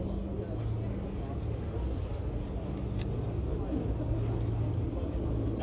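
Roller coaster lift hill drive hauling the train slowly up the vertical lift: a steady low mechanical hum that fades in and out, under the murmur of a crowd.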